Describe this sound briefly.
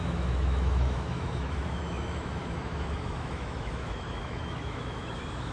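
Steady outdoor rumble and hiss.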